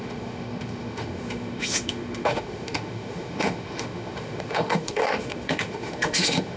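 Irregular sharp knocks and clicks of wooden pieces and hand tools being handled and set down on a workbench, about a dozen in all, the loudest about five seconds in. A faint steady hum stops about two seconds in.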